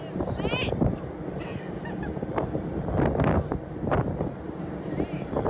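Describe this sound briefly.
Strong wind buffeting the phone's microphone, a rough rumble throughout, with a woman's laughter and brief voice sounds over it.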